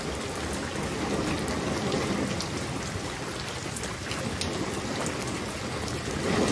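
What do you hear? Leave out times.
Steady rain falling.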